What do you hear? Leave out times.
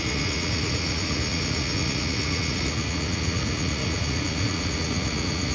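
Steady outdoor night ambience: insects trilling in thin, high, unbroken tones over an even low rumble.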